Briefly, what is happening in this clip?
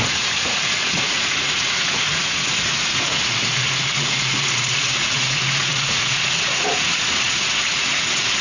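Butter melting and sizzling in a hot frying pan, a steady hiss, with a few short knocks against the pan.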